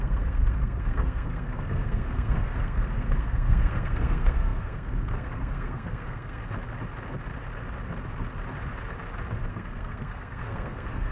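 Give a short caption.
Rain on a car's roof and windscreen, heard inside the cabin of the moving car, over a low rumble of the car and its tyres on a wet, flooded road that swells several times.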